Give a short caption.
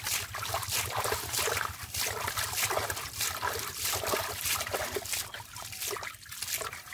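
Hands splashing and churning muddy water in a small catfish trap hole while grabbing fish, with water trickling and dripping.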